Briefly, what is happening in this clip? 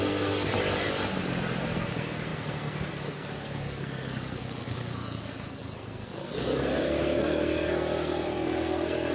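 Small motorcycle engine heard from the rider's seat while riding.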